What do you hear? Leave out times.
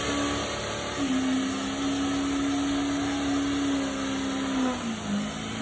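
Diesel pickup truck doing a burnout.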